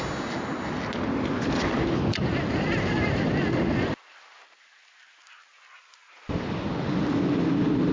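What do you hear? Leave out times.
Wind buffeting a body-worn camera's microphone, a steady rumbling noise.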